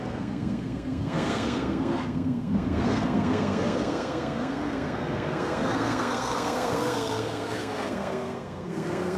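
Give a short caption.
Dirt-track race car engines revving and passing at speed, their pitch rising and falling.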